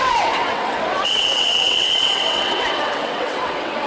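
A referee's whistle gives one long, steady blast about a second in, lasting nearly two seconds, over the chatter of a pool-deck crowd. For a backstroke heat, the long whistle calls the swimmers into the water and to the wall before the start.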